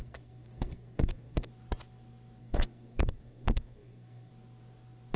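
Fingertip tapping on a small external microphone (Edutige ETM-001) to test that it records through the adapters: about ten sharp, irregular taps, several of them very loud, over a steady low hum.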